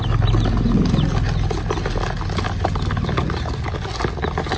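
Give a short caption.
A crowd of domestic ducklings peeping continuously while their feet patter and scrabble on a plastic basin.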